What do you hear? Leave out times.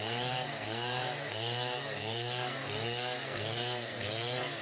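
Stihl MS 070 chainsaw, a large 105 cc two-stroke, running under load while cutting through wood. Its engine pitch rises and falls in a quick, steady rhythm throughout.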